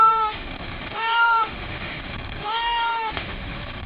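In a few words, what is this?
cat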